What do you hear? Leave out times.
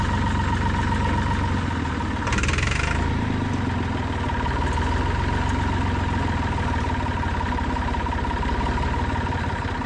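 Massey Ferguson 200 Turf tractor's diesel engine being cranked over by the starter for a long stretch without catching, a low uneven chugging under a steady whine. It fails to fire because fuel is not getting through; the crew suspects a dead transfer pump.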